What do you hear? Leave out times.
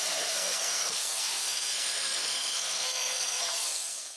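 Wen portable band saw's motor running as its blade cuts through an aluminum wheel, a steady noisy grind with a constant whine.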